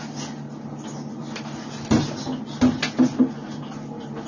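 A few short knocks and bumps of plastic toiletry bottles being handled and set down by a bathtub, over a steady low hum.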